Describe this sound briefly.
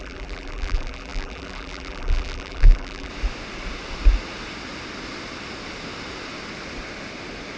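Steady rush of falling water from a waterfall, under irregular low thumps from footsteps and bumps to a body-worn action camera.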